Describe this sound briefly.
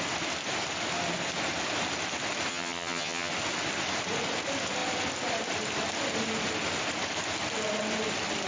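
Heavy rain pouring steadily onto banana leaves and dense foliage, a thick even hiss with no letup.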